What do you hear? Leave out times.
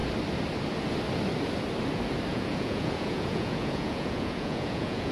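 A fast-flowing river rushing steadily through a ravine, an unbroken loud wash of water noise.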